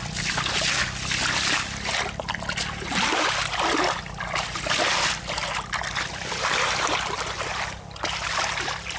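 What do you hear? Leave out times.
Bare feet treading and stirring through shallow muddy water: repeated irregular splashes and squelches, over a faint steady low hum.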